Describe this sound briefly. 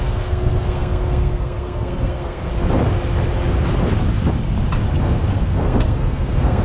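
Harvest machinery running under heavy wind buffeting on the microphone: a deep rumble throughout.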